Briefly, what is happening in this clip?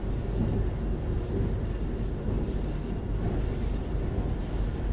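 Pesa 218Mc diesel train heard from inside while running at speed: a steady low rumble of engine and wheels on the rails, with a faint high squeal coming and going.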